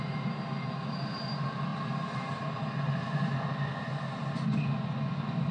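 JR 211 series electric train running, its external-fan traction motors humming and whining steadily over a rumble of wheels on rail. A brief knock with a short high squeal comes about three-quarters of the way through.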